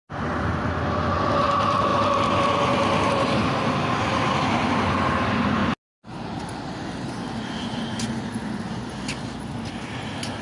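Road traffic: a loud passing vehicle with a faint whine that drops slightly in pitch as it fades, then steadier, quieter traffic noise. The sound cuts out abruptly twice, briefly each time.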